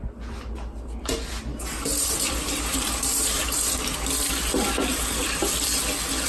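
Kitchen faucet turned on about two seconds in, after a few light knocks, then water running steadily into a stainless steel sink while a plastic vacuum part is rinsed and rubbed under the stream.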